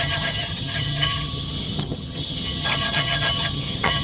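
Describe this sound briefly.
Steel wire brush scrubbing a rear brake caliper bracket's pad abutments in quick scratchy strokes, cleaning off rust and scale before new pad hardware goes on. It comes in two bouts.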